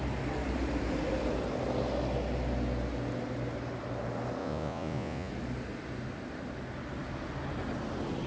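Motorcycle engine running steadily with rushing road and wind noise while riding. The deep low hum of the engine drops away about three seconds in.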